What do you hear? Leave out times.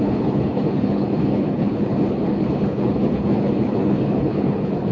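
Jet airliner cabin noise at a window seat beside the turbofan engine: a loud, even rush of engine and airflow with a steady low hum, unchanging throughout.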